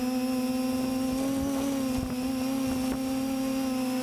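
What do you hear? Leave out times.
TBS Discovery quadcopter's electric motors and propellers buzzing, heard from the camera on board.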